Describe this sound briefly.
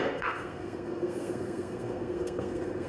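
Ball-peen hammer tapping on a wooden block to drive a Lovejoy jaw coupling onto a gearbox shaft.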